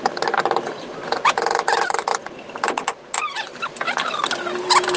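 Steel carving gouge pushed by hand through soft wood, paring off chips in a series of short scraping, crackling cuts.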